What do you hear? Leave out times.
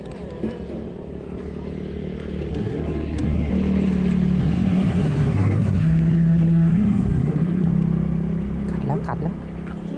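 A motor vehicle's engine running nearby.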